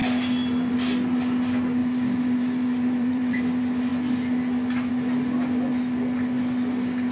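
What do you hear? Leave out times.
A steady low hum holding one pitch, over faint room noise with a few light clicks.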